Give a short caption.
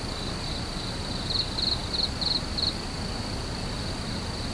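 Crickets chirring steadily and faintly, with louder pulsed chirps in the same pitch.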